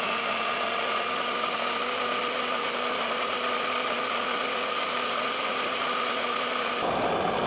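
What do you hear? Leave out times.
Miyako countertop blender motor running steadily at full speed, chopping whole red chillies into a paste.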